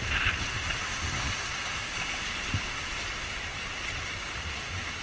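Water rushing and splashing along the hulls of a sailing trimaran, with an uneven low rumble of wind buffeting the microphone.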